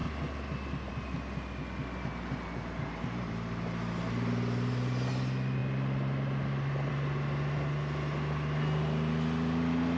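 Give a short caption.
Triumph Rocket 3 R's 2,458 cc inline-three engine heard from the saddle.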